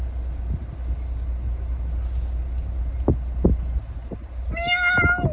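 Steady low rumble of a car on the move, with a few soft knocks. Near the end comes a short, loud, high-pitched cry lasting under a second that drops in pitch as it ends.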